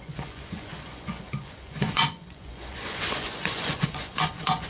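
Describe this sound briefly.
Small metal parts clinking and ringing briefly as they are handled and set down.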